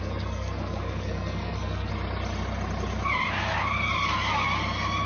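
Tractor engine running steadily with a low hum. A wavering high squeal, like tyres skidding, comes in about three seconds in.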